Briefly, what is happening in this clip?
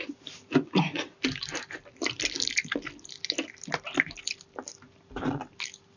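Close-miked chewing of braised pig's trotters: a steady run of wet smacking and crunching bites.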